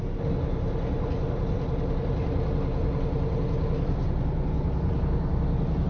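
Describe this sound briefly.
KiHa 40 diesel railcar's engine idling at a standstill, a steady low hum.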